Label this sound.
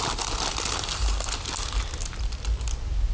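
plastic bag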